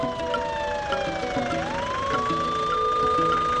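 Ambulance siren wailing. One slow cycle falls over about two seconds, sweeps quickly back up, holds, and starts falling again near the end.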